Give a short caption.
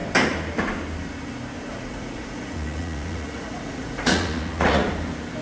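Adast Maxima 115 paper guillotine running: a steady low motor hum with sharp mechanical clunks and knocks in clusters.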